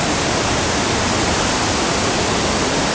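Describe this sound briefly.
Begbie Falls, a large volume of water pouring through a narrow canyon, making a steady, loud rush of falling water.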